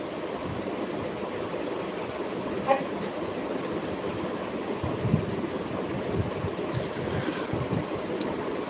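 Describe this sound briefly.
A steady rushing background noise.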